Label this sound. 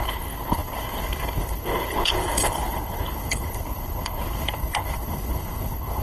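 fishing reel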